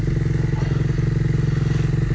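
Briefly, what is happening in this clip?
Dirt bike engine running.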